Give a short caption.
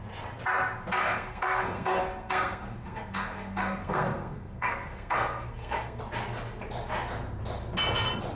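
Hammer blows ringing on metal ceiling framing.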